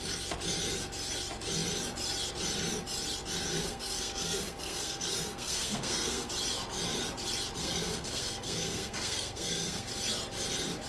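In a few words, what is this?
sharpening stone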